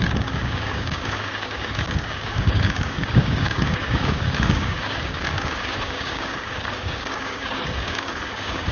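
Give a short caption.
Mountain bike rolling along a dirt track: a steady crunch and hiss of the tyres on the loose, sandy surface, with the frame and parts rattling in a constant patter of small clicks.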